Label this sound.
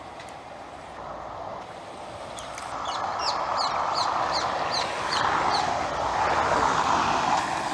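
parakeet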